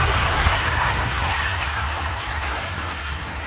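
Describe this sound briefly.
A small van drives past on a wet, slushy road.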